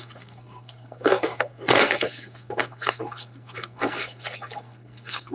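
Foil wrappers of hockey card packs crinkling and tearing as they are opened by hand, in irregular bursts, the sharpest a little over one and a half seconds in. A steady low hum runs underneath.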